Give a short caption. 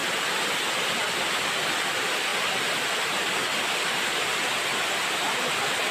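A tiered waterfall pouring over rock steps into a pool, a steady, even rush of falling water.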